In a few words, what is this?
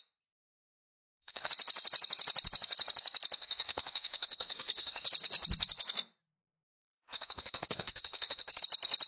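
songbird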